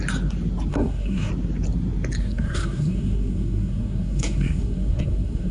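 A child chewing a mouthful of soft tiramisu: quiet, wet mouth sounds with a few light clicks and smacks, the sharpest about a second in.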